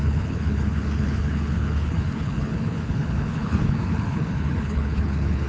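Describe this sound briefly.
Hyundai R210 crawler excavator's Cummins diesel engine running steadily while the boom, arm and bucket are worked through their hydraulics. The low engine note shifts slightly in pitch now and then as the hydraulics take up load.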